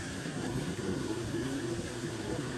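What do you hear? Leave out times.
Heavy rain pouring steadily onto a flooded street and parked cars during a thunderstorm.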